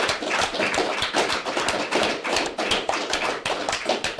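A group of people clapping: dense, irregular applause.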